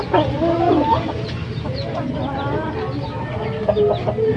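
A Shamo hen clucking repeatedly while her newly hatched chicks cheep in many short, high peeps, as the chicks are lifted from the nest one by one.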